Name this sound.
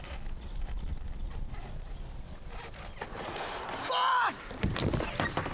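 human voice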